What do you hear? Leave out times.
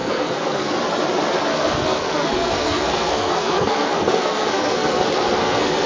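IM4110 5 Minute Safari ground fountain firework spraying sparks with a continuous loud hiss.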